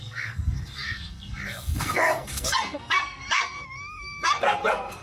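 A dog yipping: a quick run of about half a dozen short, high barks in the second half, after a stretch of softer scuffling noise.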